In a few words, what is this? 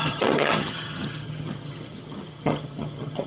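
mallet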